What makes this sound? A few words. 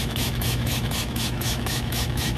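spray bottle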